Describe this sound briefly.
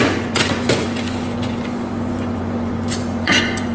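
Metal serving spoon clinking and scraping against a foil-lined sheet pan and a ceramic plate while roasted vegetables are scooped and served. There are about half a dozen sharp clinks.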